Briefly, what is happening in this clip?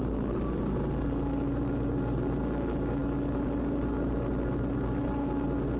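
Riding lawn mower engine running steadily as it cuts tall grass.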